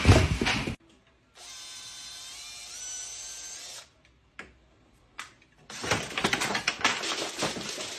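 A cordless drill running for a couple of seconds, its whine rising in pitch partway through. It sits between louder, noisy, irregular stretches at the start and over the last three seconds.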